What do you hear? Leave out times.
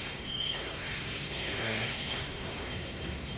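Suzuki Multicab's K6A 660 cc three-cylinder engine idling steadily, just started after a transmission oil change. A thin high beeping tone comes and goes several times over it.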